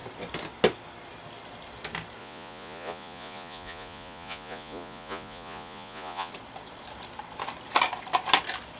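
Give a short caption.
Irregular light clicks and knocks of small household objects being handled.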